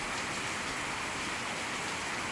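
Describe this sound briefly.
Heavy rain falling steadily, an even wash of countless drops with no let-up.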